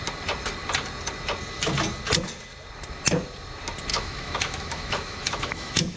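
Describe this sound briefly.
Automated packaging machine running: a steady mechanical hum with frequent sharp clicks and knocks from its moving parts, and a faint steady high whine.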